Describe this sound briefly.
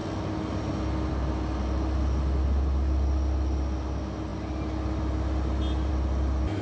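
Heavy road-construction machinery running steadily.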